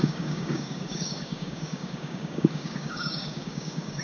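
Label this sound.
ambience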